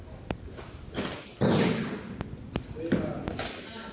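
A loaded Olympic barbell with bumper plates being cleaned: a rising pull, then one sudden loud clash about one and a half seconds in as the bar is caught on the lifter's shoulders, fading over about half a second.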